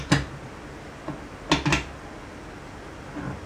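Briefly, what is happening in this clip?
Illuminated metal push buttons on an escape-room memory box clicking as they are pressed one after another to enter a remembered light sequence.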